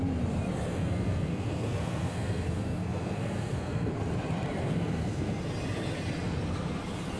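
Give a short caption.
Norfolk Southern double-stack intermodal freight cars rolling past: a steady rumble and rattle of steel wheels on the rails.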